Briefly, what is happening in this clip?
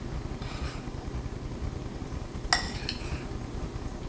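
Metal spoon stirring dry flour mix in a glass mixing bowl.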